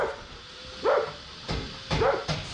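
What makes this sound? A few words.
dog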